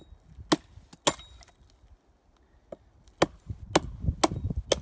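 Axe chopping into sap-soaked pine wood: a few sharp chops in the first second and a half, a short pause, then a run of chops about half a second apart.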